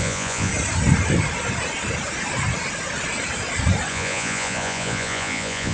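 Rain-swollen river rushing over rocks and falls: a steady roar of white water, with irregular low rumbles.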